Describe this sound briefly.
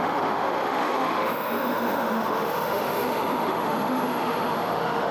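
A steady rushing roar of engine noise from a Boeing 787 airliner on final approach, mixed with road traffic.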